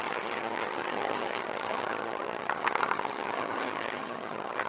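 Hobby stock race cars' engines running on a dirt oval, a steady engine drone heard from the stands, with a quick run of sharp cracks about three seconds in.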